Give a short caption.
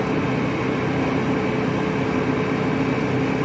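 Self-loading concrete mixer's diesel engine running steadily, driving the drum as it discharges concrete down the chute.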